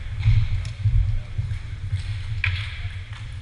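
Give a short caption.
Sports-hall ambience: a low steady rumble with a few scattered sharp clicks of a plastic table tennis ball bouncing.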